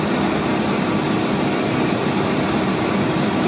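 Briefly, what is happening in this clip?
Stopped South Shore Line electric commuter train's onboard auxiliary equipment, its blowers and air conditioning, humming steadily.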